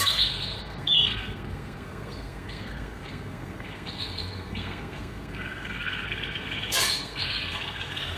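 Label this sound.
bird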